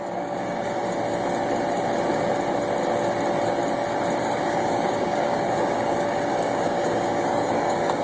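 Air conditioner's outdoor unit running, a steady hum with a constant tone.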